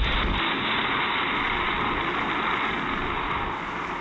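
Steady, even rushing hiss of heavy rain, with a low rumble that stops about half a second in.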